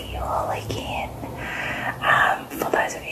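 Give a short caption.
A woman whispering close to a microphone, in short phrases with pauses and a few small clicks in between.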